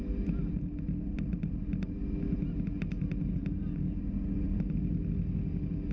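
Suzuki Grand Vitara's engine running steadily during a winch recovery, with scattered sharp clicks, most of them between about one and three and a half seconds in.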